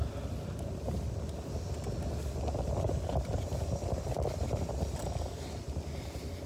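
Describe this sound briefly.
Wind buffeting a phone's microphone while riding a bicycle, a steady low rumble.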